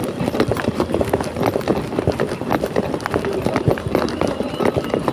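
Footsteps of a person walking across paved ground: a series of sharp taps, a step every half second or so.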